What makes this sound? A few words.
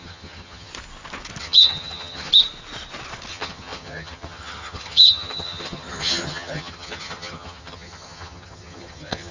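whistle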